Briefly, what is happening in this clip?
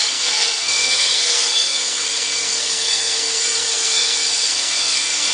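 Jobsite table saw running steadily and cutting plywood into thin strips for tambour door slats.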